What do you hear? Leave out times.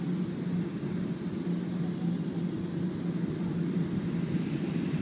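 Steady cabin rumble of a Boeing 737 jet airliner on final approach with flaps extended: engine and airflow noise heard from a window seat over the wing.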